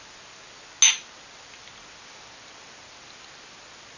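A single sharp clink of glass about a second in, with a brief high ring.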